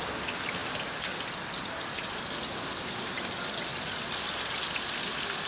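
Sliced onions sizzling in hot oil in a large cooking pot, a steady hiss, with one sharp click about half a second in.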